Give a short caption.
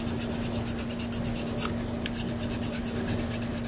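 Fine-cut (number 2) half-round needle file scraping in quick, even back-and-forth strokes across the acrylic-coated tip of a metal saxophone mouthpiece, taking out coarser file marks and feathering the edge.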